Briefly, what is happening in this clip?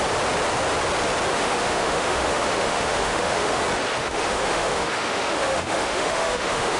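Steady, loud FM radio hiss from an Icom ID-5100 transceiver's speaker, tuned to the AO-27 satellite downlink with no station being heard.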